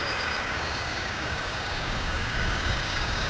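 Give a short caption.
Steam locomotive hauling a train of coaches, approaching and working steam, its sound growing steadily louder. A bird chirps repeatedly above it.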